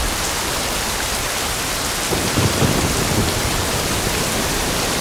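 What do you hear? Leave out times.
Steady rain falling.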